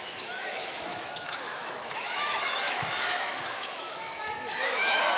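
Basketball game on a hardwood court: sneakers squeaking in short chirps as players cut, a ball bouncing, and players' and spectators' voices in a large hall, loudest near the end.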